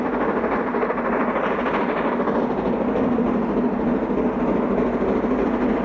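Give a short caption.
Steam locomotive working hard as it pulls a train, its exhaust chuffing in a fast, steady beat and growing louder as it approaches.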